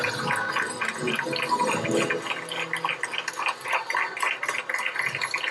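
Audience applauding after a folk dance performance: a dense, irregular clatter of clapping that goes on steadily.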